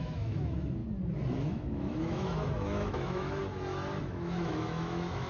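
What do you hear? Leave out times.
Car engine revving hard during a burnout.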